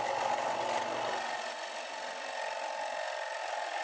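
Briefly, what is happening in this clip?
Drill press starting up and running steadily as a 1 1/8-inch spade bit bores through a wooden board.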